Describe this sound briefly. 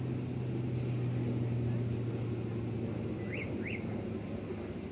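Twin-turboprop airliner climbing out after takeoff.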